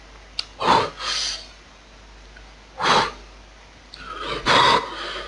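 A man breathing hard through his mouth in short, sharp gasps and puffs, about four of them, the loudest near the end, reacting to the burn of very spicy food in his mouth.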